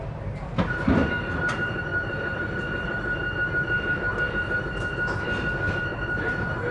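CAF Civia electric multiple unit running on rails with a low rumble and scattered clicks. About a second in there is a clunk, after which its Siemens traction inverter gives a steady high-pitched whine that holds to the end.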